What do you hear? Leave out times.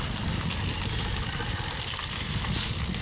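Mountain bike riding down a dirt forest trail: tyres rolling over dirt and leaves with the bike rattling, steady ride noise with a low rumble and scattered sharp clicks and knocks over bumps.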